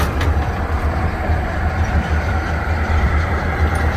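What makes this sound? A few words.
smoker door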